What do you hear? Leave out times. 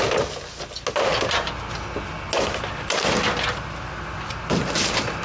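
Siding panels being pried and torn off a wall: repeated irregular cracking, snapping and clattering as pieces break free and drop.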